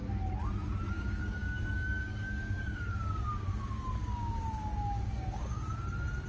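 A wailing siren: its pitch falls slowly for about three seconds, jumps sharply back up, then climbs slowly, twice, over a steady low rumble.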